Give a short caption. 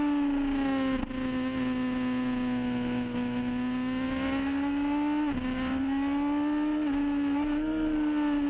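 Suzuki superstock race bike's inline-four engine under hard riding, heard from an onboard camera: the engine note sweeps up and down in long curves, with several sudden steps in pitch at the gear changes, over a steady hiss.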